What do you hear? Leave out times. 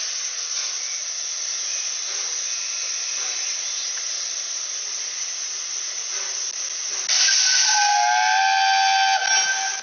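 Peppercorn A1 Pacific steam locomotive 60163 Tornado letting off steam.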